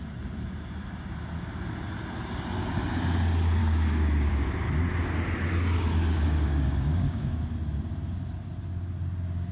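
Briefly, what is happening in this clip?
VW Golf R test cars' turbocharged four-cylinder engines under power.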